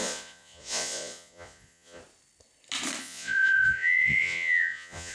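Rustling and knocking of things being handled, then a thin high whistle-like tone lasting about a second, stepping up in pitch partway through, with a knock underneath it.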